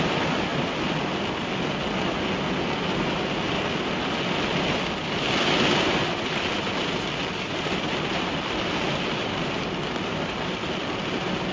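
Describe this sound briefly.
Heavy rain falling on a car's roof and windshield, heard from inside the car as a steady hiss that swells louder a few times.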